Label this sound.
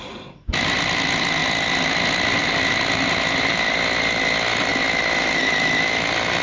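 hammer drill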